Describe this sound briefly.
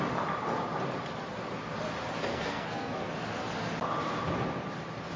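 Bowling alley din: a steady rumble of bowling balls rolling down the lanes, with a few knocks of balls and pins.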